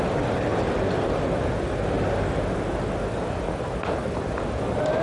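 Steady background murmur of a cricket-ground crowd. A single sharp crack of bat on ball comes about three and a half seconds in, and the crowd noise starts to swell into applause near the end.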